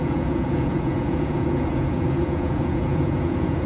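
Steady cabin drone inside a Boeing 737-800 in flight: its CFM56-7B turbofans and the airflow heard as a constant low rumble, with a few faint steady hum tones above it.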